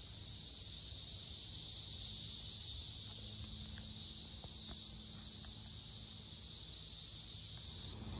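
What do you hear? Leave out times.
Dense chorus of Brood X periodical cicadas.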